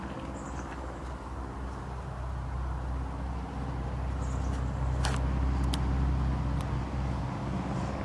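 A motor engine running with a steady low hum that grows louder through the middle and eases off near the end, with a few sharp clicks.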